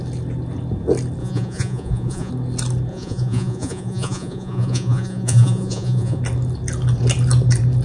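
Close-up chewing and biting of a breakfast sandwich of bread, egg and meat patty: many small wet mouth clicks and crunches, with a steady low hum underneath.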